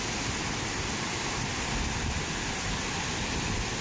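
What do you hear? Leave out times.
Darbat waterfall's water cascading over rock ledges into a pool.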